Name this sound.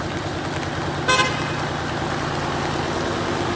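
truck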